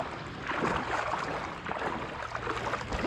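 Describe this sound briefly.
A hooked brown trout splashing and thrashing at the surface of a shallow stream as it is played in, over the running water.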